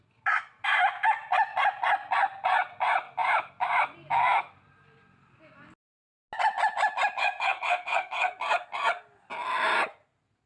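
Ayam ketawa (Indonesian laughing chicken) rooster crowing its laughing crow twice. Each crow is a rapid string of about a dozen short staccato notes that ends on a longer note.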